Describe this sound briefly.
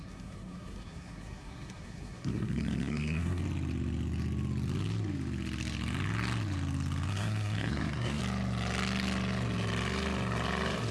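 Formula Offroad buggy engine idling.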